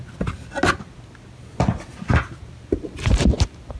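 Handling of wooden cigar boxes and a thin tissue sheet: a few separate short knocks and paper rustles, the loudest a dull thud about three and a half seconds in.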